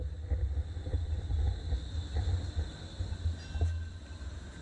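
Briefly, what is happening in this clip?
ION light-rail tram passing close by on street-running track.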